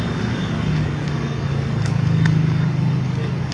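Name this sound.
engine rumble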